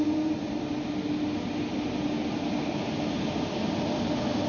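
Electric locomotive pulling an express passenger train into a station: a steady whine of cooling blowers and running noise over a low hum. It grows brighter and a little louder as the engine draws near, about three seconds in.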